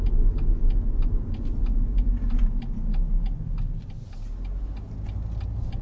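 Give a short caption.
BMW X1 20d's 2.0-litre four-cylinder diesel running on the move with a steady low road rumble.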